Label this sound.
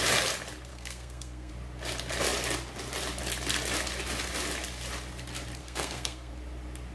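plastic packaging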